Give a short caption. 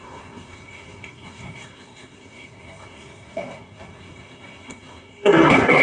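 Dishes being washed by hand in a kitchen sink: cups, bowls and containers clattering and knocking together under a running tap.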